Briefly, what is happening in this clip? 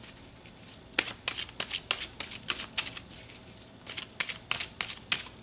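A tarot deck shuffled by hand: runs of quick papery card flicks, four runs with short pauses between them.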